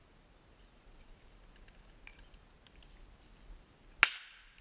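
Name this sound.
gunshot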